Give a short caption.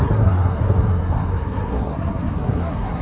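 Road traffic: a steady rush of tyres and engines with a low engine hum, swelling and fading as several vehicles pass.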